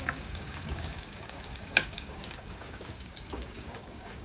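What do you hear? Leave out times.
Green plantain pieces frying in a pan: a steady sizzle with scattered sharp pops, growing gradually quieter.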